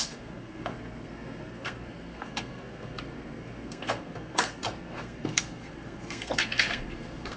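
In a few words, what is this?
slime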